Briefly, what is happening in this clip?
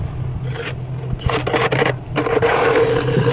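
Thick freezer frost being scraped off with a plastic scraper and with fingers. It starts as rapid short scratchy strokes and moves to longer continuous scrapes with brief pauses between them. A steady low hum runs underneath.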